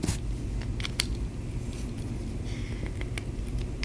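Light clicks and scrapes of fingers screwing the cap onto a 1/8-scale RC shock absorber, a few scattered ticks over a steady low hum.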